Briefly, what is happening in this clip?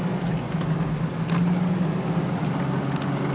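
Engine of a four-wheel-drive vehicle heard from inside the cab as it crawls along a rough dirt trail.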